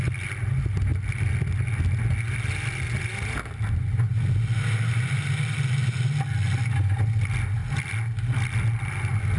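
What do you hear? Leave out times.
Demolition derby car's engine running loud through two open exhaust pipes standing up through the hood, its note rising and falling with the throttle as the car manoeuvres, with brief dips in level a few times.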